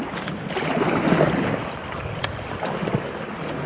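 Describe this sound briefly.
Sea kayak on the move.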